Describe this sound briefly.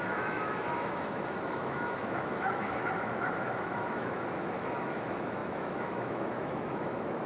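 City ambience: a steady, distant hum of traffic.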